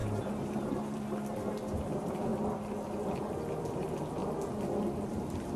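Steady rain falling, with thunder rumbling low underneath.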